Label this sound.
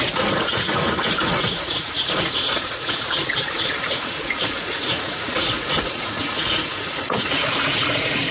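water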